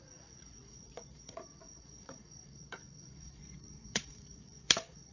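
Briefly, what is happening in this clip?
Steady high-pitched chirring of crickets, with scattered light clicks and knocks of camping gear being handled.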